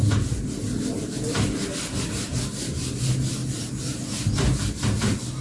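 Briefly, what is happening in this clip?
Writing: faint, irregular scratching strokes of a writing tool rubbing across a surface, over a steady low hum.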